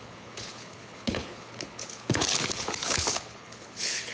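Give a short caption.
Rustling and crackling as packaging and a stiff printed picture are handled and pulled from a cardboard box.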